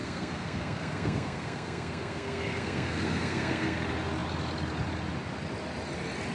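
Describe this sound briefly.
Busy road traffic.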